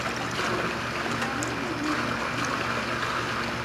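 Steady rushing background noise with faint distant voices.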